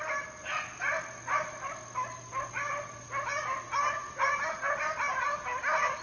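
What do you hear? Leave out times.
A pack of beagles baying as they run a rabbit's scent trail, many voices overlapping in a near-continuous chorus.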